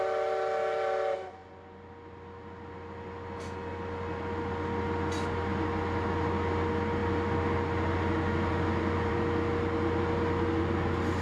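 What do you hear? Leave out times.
JNR Class C61 steam locomotive standing with steam hissing loudly and steadily.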